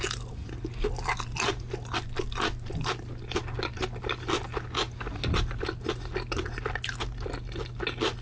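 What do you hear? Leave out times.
Close-miked chewing and crunching of fried shrimp tempura batter.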